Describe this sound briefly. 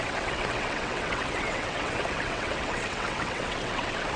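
Fountain water splashing and trickling steadily, a continuous even rush of falling water. A few faint high chirps come through now and then.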